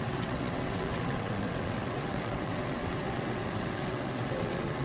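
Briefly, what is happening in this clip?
Deutz-Fahr 6090 HTS combine harvester running steadily as it cuts and threshes barley: an even, unbroken machine noise with steady tones.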